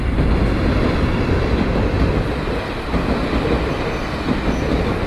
Donggang Road, Yilan City - Train traveling through
Train traveling through, Standing beside the railroad crossing, Binaural recordings, Zoom H4n+ Soundman OKM II